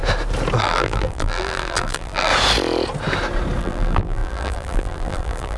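A car running with a steady low rumble, with a sigh about a second in and a brief rushing noise about two and a half seconds in.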